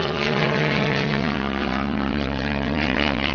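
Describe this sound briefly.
DR-107 One Design aerobatic plane's piston engine and propeller running at display power through aerobatic manoeuvres.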